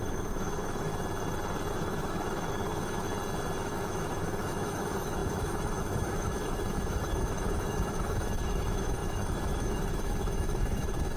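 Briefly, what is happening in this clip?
Helicopter in flight, heard from aboard: a steady rotor and turbine drone with fixed high whining tones over it.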